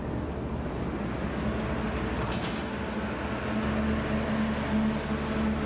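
Steady low rumble of machinery with a constant hum; the humming tone grows louder a little past halfway through.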